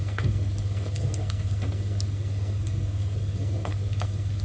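Minced meat and tomato paste frying in a stainless steel pot, a steady sizzle with scattered crackling pops. A steady low hum runs underneath.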